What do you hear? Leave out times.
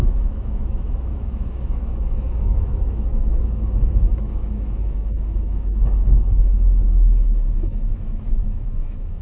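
Low, steady road and engine rumble inside a moving car's cabin, picked up by a windshield dashcam.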